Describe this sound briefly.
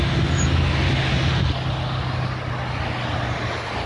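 Fire engine on an emergency run.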